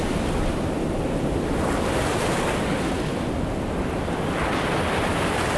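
Ocean surf washing on a beach, with wind on the microphone. The wash swells twice, about two seconds in and again near the end.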